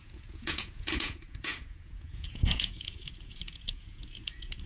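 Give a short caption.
Wood fire burning in a small steel wood stove: irregular crackling with sharp pops, a few of them much louder.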